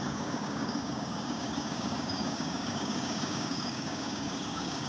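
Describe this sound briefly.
New Hind 999 combine harvester running steadily while cutting and threshing rice paddy, a continuous loud engine and machinery drone.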